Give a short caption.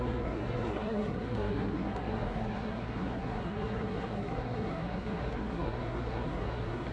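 The engine of an aerial lift truck running steadily while the boom raises the work basket. Its pitch steps up and down a few times.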